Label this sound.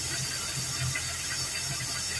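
boat engine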